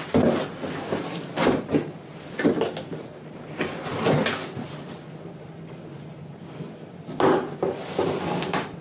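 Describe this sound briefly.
A cardboard skate box and its packaging being opened and handled.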